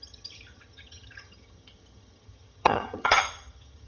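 Lemon hydrosol poured from a stainless steel jug into a glass tumbler, a faint trickle and patter in the first second or so. About three seconds in come two sharp glass clinks, a fraction of a second apart, each leaving a brief ring.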